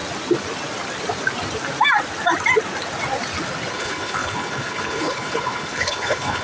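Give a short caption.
Shallow rocky creek trickling steadily over stones.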